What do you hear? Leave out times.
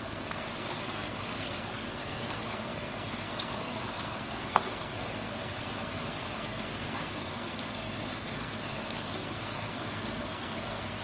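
Chicken, potato and cabbage stew simmering in a wok on a gas stove.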